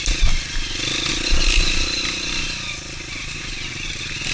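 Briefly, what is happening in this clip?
Honda CRF230F dirt bike's single-cylinder four-stroke engine running under load over rough trail, with clattering and knocking as the bike and camera jolt over roots and rocks.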